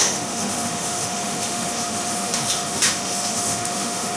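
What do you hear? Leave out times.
Sea bream steak and king prawns sizzling in nonstick frying pans, a steady frying hiss with a constant hum underneath.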